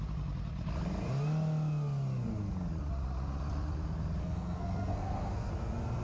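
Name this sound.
motorcycle engine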